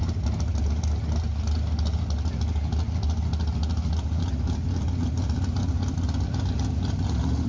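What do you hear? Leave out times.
Race-built Chevy S10 pickup's engine idling with a steady low note.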